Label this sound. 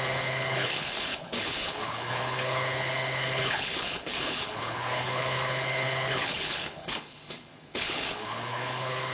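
sewing machine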